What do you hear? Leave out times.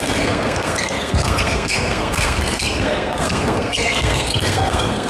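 Doubles badminton rally on an indoor court: sharp cracks of rackets striking the shuttlecock, with rubber-soled shoes squeaking on the wooden floor.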